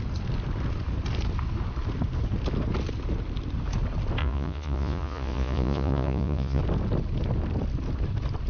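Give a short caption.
Wind rushing over a GoPro action camera's microphone on a mountain bike riding down a rough dirt singletrack, a steady low rumble, with frequent sharp clicks and rattles from the bike and its tyres over the bumpy ground.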